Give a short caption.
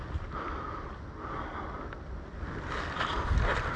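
Wind rumbling on the microphone with rustling movement.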